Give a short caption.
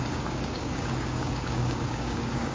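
Milkfish paksiw in its sour sauce simmering steadily in a pan over medium heat, the liquid bubbling.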